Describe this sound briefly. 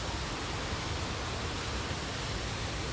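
Water pouring over a large dam, a loud, steady rush of falling water.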